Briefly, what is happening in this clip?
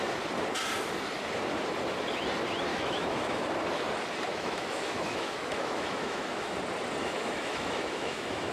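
Heavy diesel earthmoving machinery working: a steady, dense engine and machine noise.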